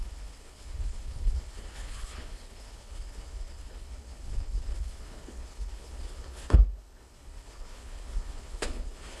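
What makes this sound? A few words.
ladder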